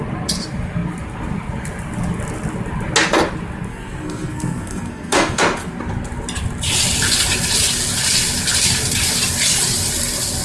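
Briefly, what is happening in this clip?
Wok range with its burner running steadily and two sharp clatters of metal utensils.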